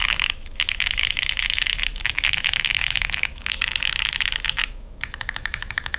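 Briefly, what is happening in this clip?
Fast two-handed typing on a Zeta Hera mechanical keyboard with lubed Thicthock Marshmallow switches, an FR4 half-plate and GMK Bread ABS keycaps: a dense, even stream of keystrokes.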